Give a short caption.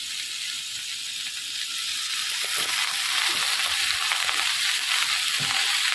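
Soya chunks, capsicum and tomato sizzling in a hot aluminium wok.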